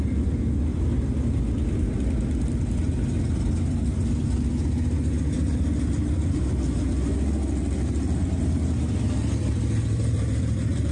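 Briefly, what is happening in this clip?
Dirt late model race cars' V8 engines running at low speed as the cars roll past in line, a loud, steady, deep rumble with a brief rise in revs now and then.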